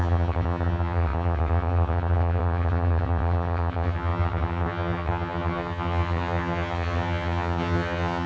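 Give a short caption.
Distant expressway traffic in a heavy jam, a steady road noise.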